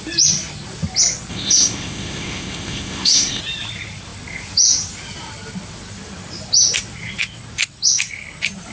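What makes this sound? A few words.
bird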